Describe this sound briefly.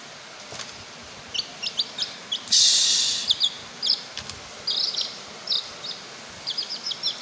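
Baby chick peeping: runs of short, high-pitched cheeps repeated throughout.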